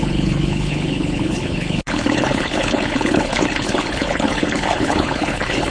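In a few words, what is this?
engine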